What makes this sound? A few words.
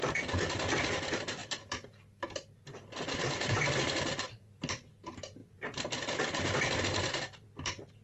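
sewing machine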